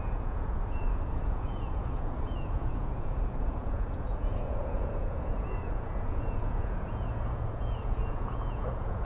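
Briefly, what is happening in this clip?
Outdoor ambience: a steady low rumble like wind on the microphone, with faint, scattered bird chirps.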